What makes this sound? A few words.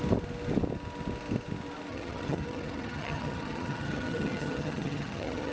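train horn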